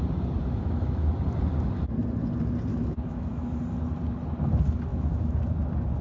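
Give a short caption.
Road noise heard from inside a moving car: a steady low rumble of tyres and engine, with a faint hum that fades in and out.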